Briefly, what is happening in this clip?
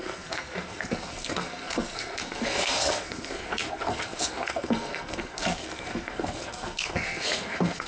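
Close-miked mukbang eating sounds: wet chewing, lip smacking and fingers squelching through rice and curry, heard as a string of small clicks and pops.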